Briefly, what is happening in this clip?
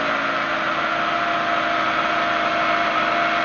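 2003 Toyota Camry's 2.4-litre 16-valve VVT-i four-cylinder engine idling.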